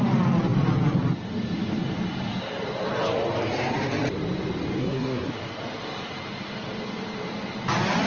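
F-22 fighter jet engine noise from a string of edited flight clips: a loud steady jet rush with sweeping pitch patterns of the aircraft passing. It changes abruptly at each cut, about a second in, around the middle and again at the end.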